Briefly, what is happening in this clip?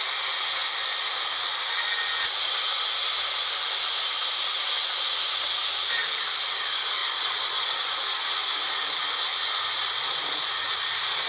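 Band sawmill's band blade cutting lengthwise through a teak slab: a steady, high-pitched sawing noise that goes on without a break.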